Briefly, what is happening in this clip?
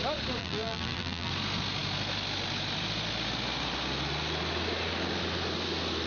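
Range Rover Turbo's engine running steadily at low speed under load as the 4x4 crawls through a deep mud rut.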